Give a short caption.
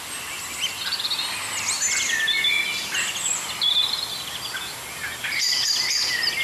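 Several small birds singing together: varied warbling phrases and quick, high repeated trills throughout.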